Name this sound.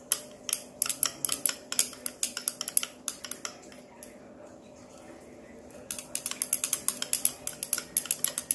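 stirring rod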